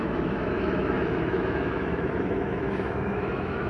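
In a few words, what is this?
helicopter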